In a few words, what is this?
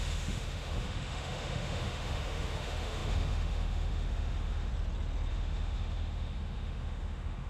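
truck engine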